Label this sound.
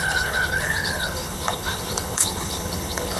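water splash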